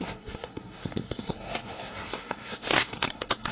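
Light, irregular mechanical clicks and taps, with a short quick flurry of sharper clicks about two and a half seconds in.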